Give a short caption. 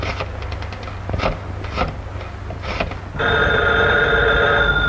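A series of sharp clicks as a telephone is picked up and dialed.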